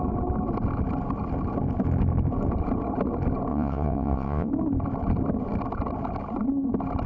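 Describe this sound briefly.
Steady loud rumble of riding a bicycle: wind on the microphone mixed with tyres rolling over a dirt and gravel lot, with a few faint short squeaks.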